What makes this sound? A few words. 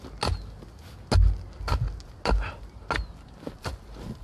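hoe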